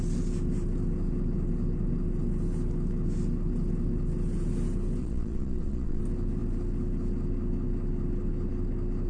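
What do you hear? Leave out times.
LiAZ 6213.22 articulated city bus's diesel engine running at a steady, unchanging pitch, heard from inside the cabin.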